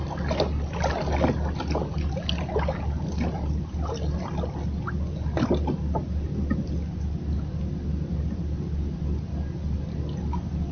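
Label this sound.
water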